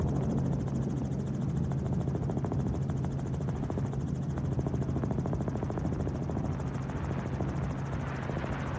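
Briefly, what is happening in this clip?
Helicopter running steadily overhead: a loud, even drone of rotor and engine with a constant low hum.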